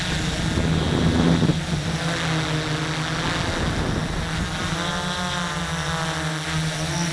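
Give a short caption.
XAircraft X650F quadcopter's electric motors and propellers buzzing steadily, heard from the camera on board, the pitch rising and falling as the throttle changes.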